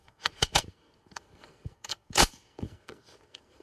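Sharp metallic clicks and clacks of a Century Arms SAS-12 12-gauge box-fed shotgun being handled during a magazine change. The loudest clack comes about two and a half seconds in.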